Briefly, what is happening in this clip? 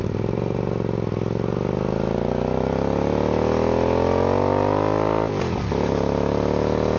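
Hyosung GT250R's 250 cc V-twin through a Musarri slip-on exhaust.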